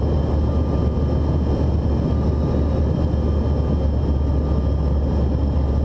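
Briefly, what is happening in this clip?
Cabin noise of a Bombardier CRJ-900 regional jet in flight: a steady deep rumble of airflow and its rear-mounted turbofan engines, with thin steady whine tones above it.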